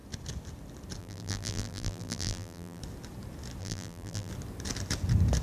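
A Rubik's cube being turned quickly by hand as it is solved: rapid, uneven clicking and clacking of its plastic layers, several clicks a second.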